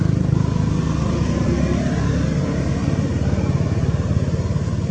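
A small engine running steadily, with a fast, even low rumble.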